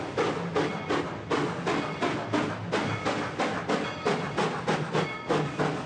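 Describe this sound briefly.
Steam locomotive working past at close range.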